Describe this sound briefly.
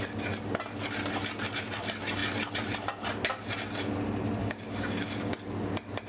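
Metal spoon stirring crab meat in a small stainless-steel saucepan, with rapid, irregular clinks and scrapes against the pan as the meat gently stews in brown butter. A steady low hum runs underneath.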